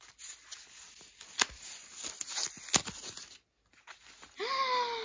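Rustling, crinkling and tearing of packaging ties being pulled off a doll's ankles, with a few sharp clicks among them. Near the end comes a brief drawn-out vocal sound, falling slightly in pitch.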